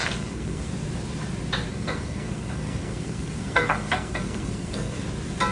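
About nine light clicks and ticks, irregularly spaced and often in pairs, over a faint steady low hum.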